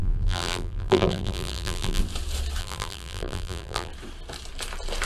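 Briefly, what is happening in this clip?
Foil trading-card packs and their cardboard hobby box rubbing, scraping and rustling as the packs are pulled out by hand and set on a table. There is a low steady hum underneath.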